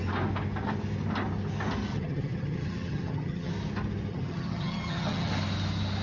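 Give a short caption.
Hitachi UH083 long-arm excavator's diesel engine running steadily.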